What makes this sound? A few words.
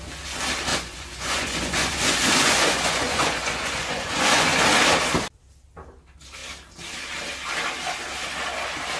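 pouring water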